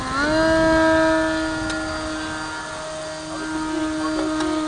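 Electric RC model airplane's motor and propeller whining in flight. The pitch rises in the first half-second, then holds steady.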